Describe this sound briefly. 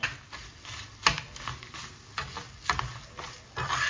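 A steel spoon stirring a frying coconut and spice mixture in a pan.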